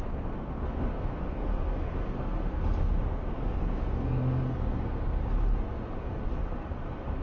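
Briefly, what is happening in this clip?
Road and engine noise inside a 2008 Ford F-150's cab cruising at about 45 mph: a steady low rumble.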